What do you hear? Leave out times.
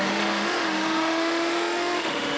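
Stock Car Brasil race car's V8 engine at full throttle, heard from inside the cockpit. Its pitch climbs through each gear and drops back at every upshift.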